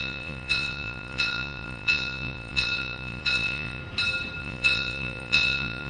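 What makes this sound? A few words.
locomotive bell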